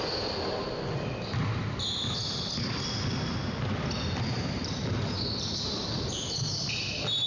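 Basketball game play in a gym: the ball bouncing on the hardwood floor, with short high sneaker squeaks and some voices echoing in the hall.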